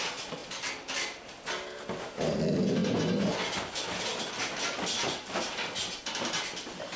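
Golden retrievers scuffling over a toy, with repeated scrabbling and knocking sounds of paws and bodies. A loud, low growl comes about two seconds in and lasts about a second.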